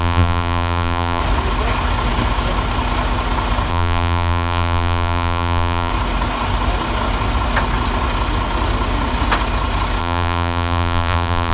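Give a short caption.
Heavy vehicle engine idling steadily.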